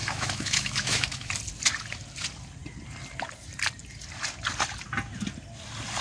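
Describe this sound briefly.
Wet slapping and sloshing as large live catfish thrash while handled by hand and in a metal pot of water.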